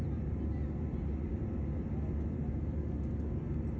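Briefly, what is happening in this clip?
Jet airliner cabin noise in cruise-like flight beside a wing-mounted turbofan engine: a loud, steady, deep rumble with a constant hum of engine tones on top.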